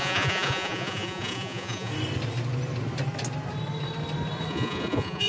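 Steady road rumble heard while riding in an open electric rickshaw (toto) through town traffic, with short vehicle horn toots a few times, the sharpest near the end.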